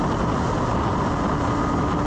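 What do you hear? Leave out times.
BMW S1000RR inline-four engine cruising at highway speed, its note drifting slowly up and down with small throttle changes, under heavy, steady wind rush on the microphone.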